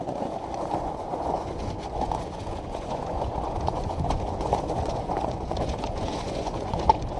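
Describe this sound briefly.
Salsa Bucksaw full-suspension fat bike riding over coarse gravel ballast. The tires give a steady rolling rumble over many small clicks and knocks of stones and bike rattles.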